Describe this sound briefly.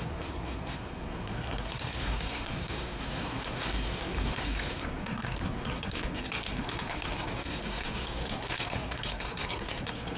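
Toilet paper being scrunched and crinkled by hand in irregular crackling bursts.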